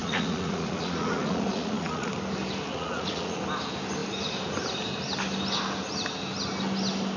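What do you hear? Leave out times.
Small birds chirping in quick runs of short, high, falling notes, with a few softer chirps, over a steady low hum.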